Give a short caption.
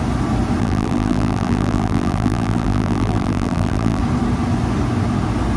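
Steady drone of a commercial kitchen exhaust hood fan over the grill line, with a low hum and a few light clicks scattered through.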